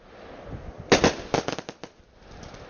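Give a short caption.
Lesli Thunderblock 100 firework battery firing.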